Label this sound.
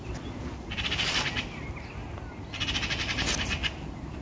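bird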